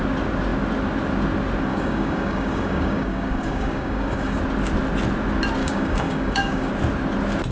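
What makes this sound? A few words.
knife chopping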